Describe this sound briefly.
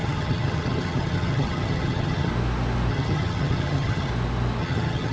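Steady low hum in the room.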